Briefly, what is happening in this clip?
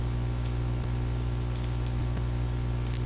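Computer mouse buttons clicking irregularly, about twenty sharp clicks, over a steady low electrical hum.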